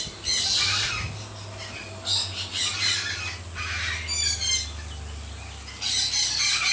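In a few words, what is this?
cockatoo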